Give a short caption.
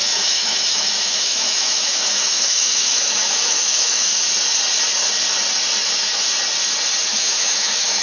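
CNC plasma torch cutting through 11 mm plate: a steady, even hiss of the plasma arc.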